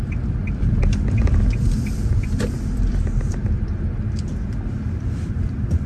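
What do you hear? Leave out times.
Steady low rumble of a car's engine and road noise heard from inside the cabin.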